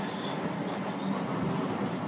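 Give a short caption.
Old Tosa Electric Railway tram with nose-suspended traction motors running, heard from inside the car: a steady rumble of wheels and motor with a low hum.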